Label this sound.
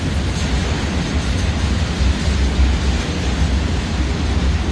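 freight train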